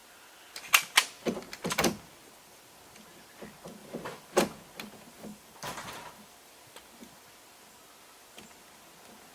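Rooftop tent and ladder gear being handled: a quick run of sharp clacks and knocks, another loud clack about four and a half seconds in, then a short spell of rustling.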